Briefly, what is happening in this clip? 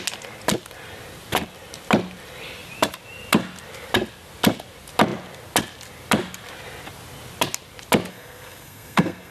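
Hatchet chopping the narrow end of a wooden stave to sharpen it into a point.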